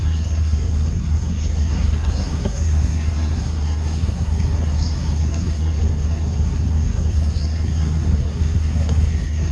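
A steady high insect drone with a short rising bird chirp that repeats about every two and a half seconds, over a steady low rumble.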